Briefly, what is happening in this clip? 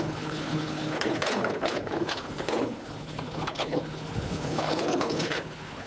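Flatbed tow truck's engine running steadily to drive the winch, with scattered knocks and scrapes as a broken-down car is pulled up onto the bed.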